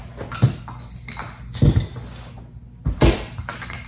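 A few sharp metal clunks and knocks from a curved steel car part being handled and set down on a workbench. The loudest comes about two seconds in with a brief metallic ring, and another follows about a second later.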